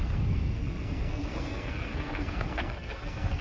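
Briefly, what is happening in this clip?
Mountain bike rolling along a dirt singletrack.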